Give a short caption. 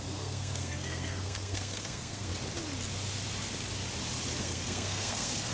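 A car on the road.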